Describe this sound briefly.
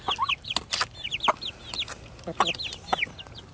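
Baby chicks peeping: many short, high chirps, each falling in pitch, coming in quick runs, with a few short, lower clucks from adult hens among them.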